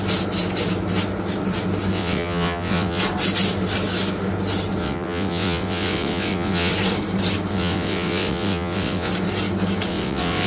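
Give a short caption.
Silicone spatula stirring and scraping butter and cinnamon sugar around a cast iron skillet, a run of soft, quick scraping strokes over a low steady hum, as the sugar begins to melt into the butter.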